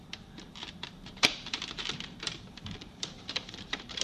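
Hard plastic parts of a Nerf Modulus blaster clicking and knocking as a dual rail barrel attachment is pushed onto its muzzle and handled. It is an irregular run of sharp clicks, the loudest about one and a half seconds in.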